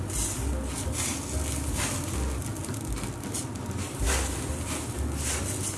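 Minced-meat kebabs sizzling on skewers over a charcoal fire on a gas grill, with irregular hissing and spitting bursts over a low rumble of the flames.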